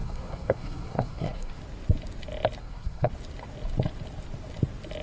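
Underwater sound heard through a waterproof camera housing on a reef dive: a muffled hiss with irregular sharp knocks and clicks, about one or two a second.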